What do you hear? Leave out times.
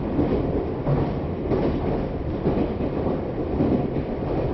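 Meitetsu Mikawa Line local electric train running, heard from inside the passenger car. A steady rumble is overlaid with many quick wheel clicks over the rails, and a faint motor whine slowly rises in pitch.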